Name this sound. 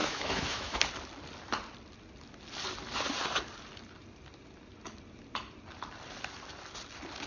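paper envelope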